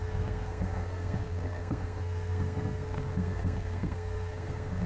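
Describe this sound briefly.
Steady low hum with a constant higher whine over it, and faint keyboard clicks as text is typed.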